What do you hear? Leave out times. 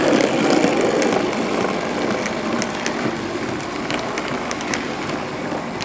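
OO gauge model trains running on the track: a steady rattle of wheels and motors, with sharp clicks at the rail joints.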